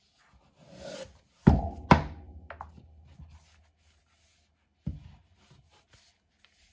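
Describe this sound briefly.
Hands handling a tablet in its folio case: a rub.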